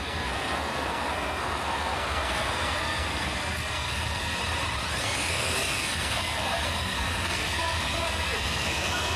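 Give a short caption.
Police motorcycles and patrol cars pulling away and riding past in a column, their engines running steadily.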